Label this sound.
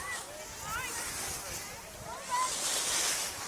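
skis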